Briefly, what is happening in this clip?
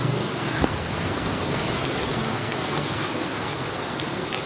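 Doves cooing.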